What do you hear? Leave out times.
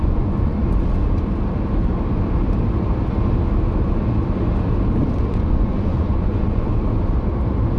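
Car driving at speed, heard from inside the cabin: a steady rumble of road and engine noise.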